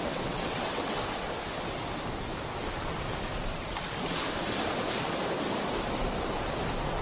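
Small sea waves breaking and washing up a shingle beach: a steady wash of surf.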